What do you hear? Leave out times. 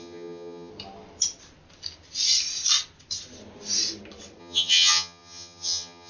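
Masking tape being pulled off the roll and torn into strips, a series of short rips with two longer, louder ones, plus small clicks and rustles as the strips are pressed onto the tiles. The tape holds a concealed mixer's trim plate against the wall while it sets.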